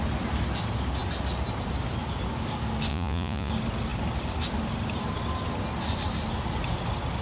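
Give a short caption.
Steady, unbroken high-pitched drone of insects, over a low background rumble.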